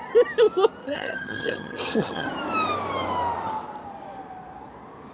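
Emergency vehicle siren sounding one slow wail: it rises over the first second, holds, then falls and fades away over the next few seconds. Short bits of voice are heard over it at the start.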